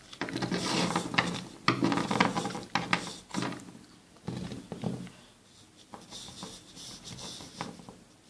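Small plastic toy figures being handled and set down on a tabletop by hand: irregular rubbing and scraping with a few light taps and clicks.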